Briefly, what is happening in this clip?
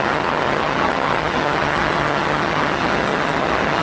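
Jet airliner engines running on the airport ramp: a steady roar.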